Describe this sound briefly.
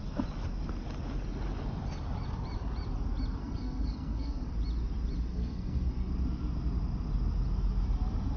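Outdoor field ambience.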